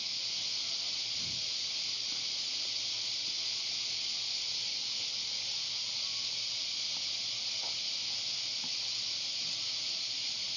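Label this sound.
cicadas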